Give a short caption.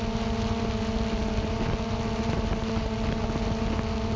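Xiro Xplorer G quadcopter's motors and propellers buzzing steadily as picked up by its onboard camera, with wind noise on the microphone.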